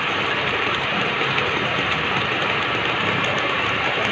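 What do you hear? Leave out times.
Thick moong dal with gongura leaves simmering in a pan on the stove: a steady hiss with faint scattered pops of bubbles.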